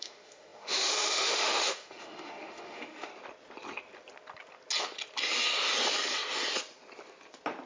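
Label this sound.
eating noodles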